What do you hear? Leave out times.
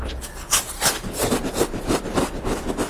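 Close-miked crunching and chewing of stacked potato crisps: a dense run of crisp crackles, with louder crunches at fresh bites several times.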